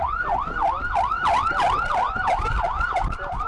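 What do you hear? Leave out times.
Police car siren in fast yelp mode.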